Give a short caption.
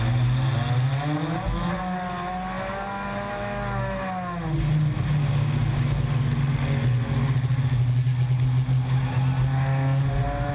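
Four-cylinder enduro race car's engine heard from inside the car under racing load, its pitch climbing and falling again and again as it accelerates and lifts.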